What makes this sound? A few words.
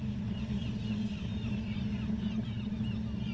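seagull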